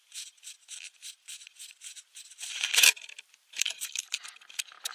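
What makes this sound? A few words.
footsteps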